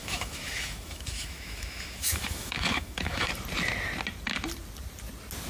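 Plastic water bottle handled close up: crinkling and crackling of the thin plastic and the screw cap being twisted off, a quick series of sharp clicks bunched between about two and four and a half seconds in, the loudest near the start of that run.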